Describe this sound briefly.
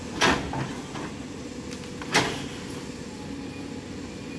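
A Cat 320D L hydraulic excavator's diesel engine running steadily with a constant hum, while the bucket works in a muddy river full of branches. About ten sharp knocks and clunks come at irregular intervals as the bucket digs and drags through debris.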